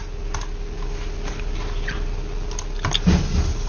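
A few sharp, scattered clicks of a computer mouse over a steady low hum.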